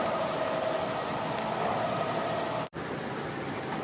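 Steady hiss of outdoor background noise with a faint held tone, both broken by a brief dropout about three seconds in, after which the hiss continues without the tone.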